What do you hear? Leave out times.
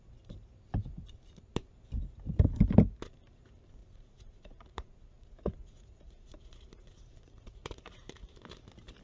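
Hands crushing and crumbling dried reformed gym chalk into powder: scattered soft crunches and crackles.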